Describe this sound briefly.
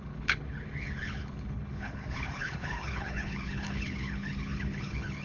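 Steady low drone of a boat motor running.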